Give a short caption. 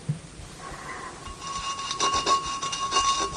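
Fine nozzle of an underglaze pen scratching faintly across bisque-fired porcelain in short rubbing strokes as script is written on a vase.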